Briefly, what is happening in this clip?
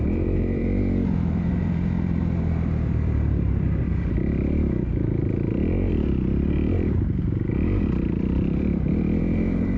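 Kawasaki 250F four-stroke motocross bike's single-cylinder engine being ridden hard, revving up and down with the throttle and gear changes. Its pitch climbs and falls again and again.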